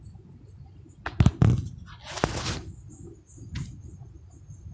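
Aluminium pressure cooker lid being fitted onto the cooker: a few metal clinks about a second in, then a short scraping slide as it seats, and one more clink near the end.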